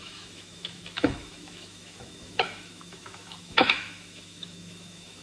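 Hands handling food on a plate: a few scattered sharp clicks and knocks about a second apart, the loudest about three and a half seconds in, over a faint steady low hum.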